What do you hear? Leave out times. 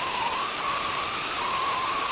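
Die grinder with a small sanding disc running continuously against a cast-iron bench vise, grinding down casting lines.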